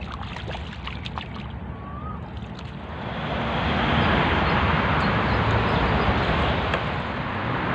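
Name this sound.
rushing noise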